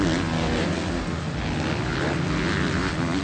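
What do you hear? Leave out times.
Several motocross bikes' engines revving as they ride past, their pitch rising and falling with throttle and gear changes and overlapping one another.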